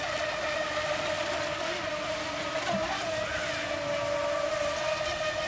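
Electric motors of radio-controlled racing boats running flat out, a steady high-pitched whine over a constant hiss.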